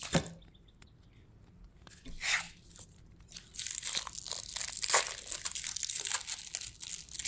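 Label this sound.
plastic packaging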